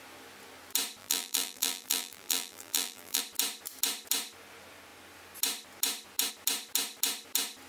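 Blocks of 5 mm neodymium magnetic balls clicking sharply as they snap together, a quick series of about three to four clicks a second, a pause of about a second in the middle, then another series. A faint steady hum underneath.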